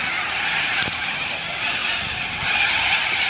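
A flock of cockatoos screeching all at once in a steady, dense din, growing a little louder about two and a half seconds in.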